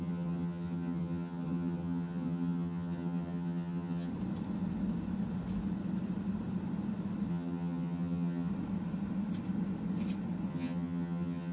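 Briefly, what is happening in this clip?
Boeing 757-200 taxiing, heard from inside the passenger cabin: a steady low engine and airflow drone at taxi power.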